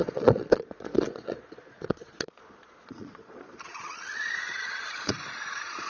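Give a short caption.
Electric drive motor and gears of a Jozen Black Beast toy 4WD RC buggy whining, rising and falling in pitch as it speeds up and slows, cutting out now and then. It knocks and rattles as it bounces over cracked concrete.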